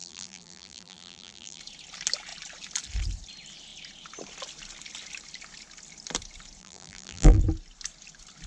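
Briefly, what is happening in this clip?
Muddy water trickling and sloshing in a hand-dug water hole as mud and stones are scooped out by hand and pried loose with a wooden stick. Scattered knocks and dull thumps.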